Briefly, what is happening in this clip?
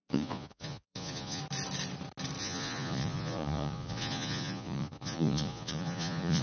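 Kamisori (Japanese straight razor) blade scraping through stubble under shaving lather in short repeated strokes.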